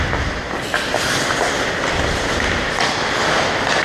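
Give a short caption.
Ice skate blades scraping and carving on rink ice, heard from a helmet-mounted camera, with scattered sharp clacks of hockey sticks and puck.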